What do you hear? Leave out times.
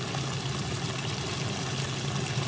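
A steady stream of liquid pouring and trickling over a low steady hum: window washer fluid draining out of an engine that was filled with it in place of motor oil.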